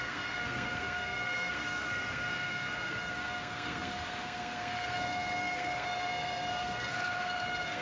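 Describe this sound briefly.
CNC copy-shaping spindle moulder running, its high-speed milling and sanding spindles cutting and sanding a wooden workpiece.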